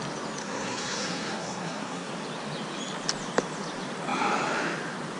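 Steady rush of a flowing creek, with a few faint high bird chirps near the start and two sharp clicks a little past the middle.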